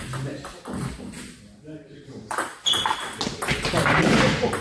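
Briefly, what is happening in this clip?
Table tennis ball clicking sharply off the table and rackets in irregular hits, with voices in a large hall.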